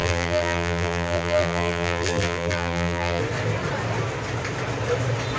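Street ambience with indistinct voices, a steady low hum and scattered short clicks.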